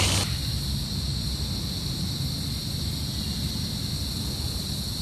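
Insects trilling steadily, one continuous high tone, with a short click at the start and a faint click near the end.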